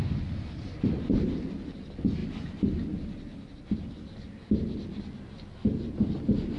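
Marker pen writing on a whiteboard: about a dozen irregular, dull taps and knocks as the pen strokes hit the board.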